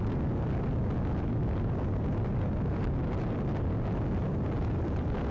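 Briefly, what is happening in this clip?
Loud, steady wind noise buffeting the microphone of a motorcycle dash camera while riding, with the motorcycle's engine running underneath.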